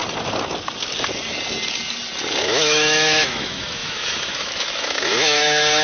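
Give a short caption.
Dirt bike engine heard from on board.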